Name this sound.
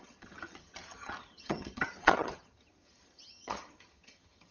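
plastic containers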